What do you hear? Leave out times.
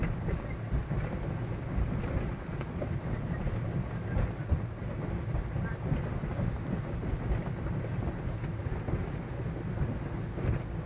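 Motorboat running at speed, a steady engine drone under heavy, gusting wind rumble on the microphone.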